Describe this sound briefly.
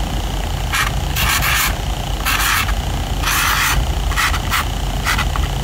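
Black Sharpie felt-tip marker writing on watercolor paper.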